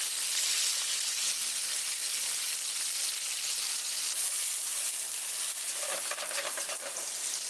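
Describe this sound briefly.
Baby crabs, garlic and scallion pieces frying in hot oil in a nonstick pan: a steady sizzle.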